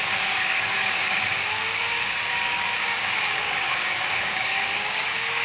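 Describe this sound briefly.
Cheap small electric chainsaw running while it cuts a tree branch.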